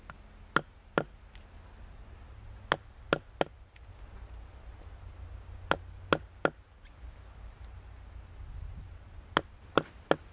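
A wooden baton striking the spine of a knife set against a fallen birch log, driving the blade through the bark. Sharp woody knocks come in four quick runs of two or three strikes, eleven in all.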